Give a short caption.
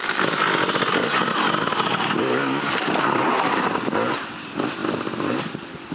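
Trials motorcycle engine revving in repeated bursts, its pitch rising and falling as the throttle is worked.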